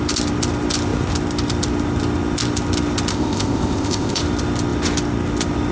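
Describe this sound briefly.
Campfire of dry grass and brush crackling, with irregular sharp pops all through.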